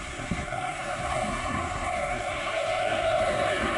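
Whine of several FPV racing flying wings' motors and propellers flying by, a few overlapping tones sliding slowly lower in pitch. Wind buffets the microphone underneath.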